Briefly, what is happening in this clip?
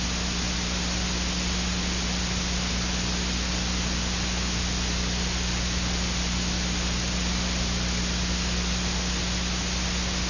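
Steady hiss with a low electrical hum and nothing else: the noise of a blank audio track, since the original recording has no sound.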